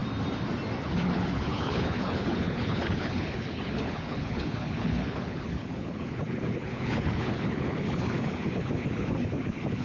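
Steady running noise inside an MSRTC bus driving in heavy rain: engine, wet tyres and rain as one even hiss and rumble. There is a short sharp click about six and a half seconds in.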